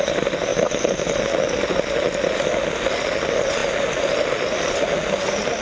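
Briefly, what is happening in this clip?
Heavy rain falling on an umbrella held just over the phone, a loud steady hiss without a break.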